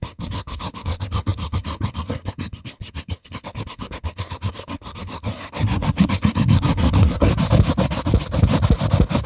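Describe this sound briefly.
Rapid scratching strokes of colouring on a colouring-book page, close to the microphone.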